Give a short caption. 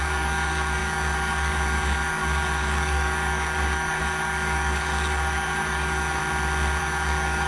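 Multirotor drone's electric motors and propellers whining steadily, heard close from the drone's own camera: several steady tones over a low hum, holding the same pitch throughout.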